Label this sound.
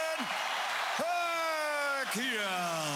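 ring announcer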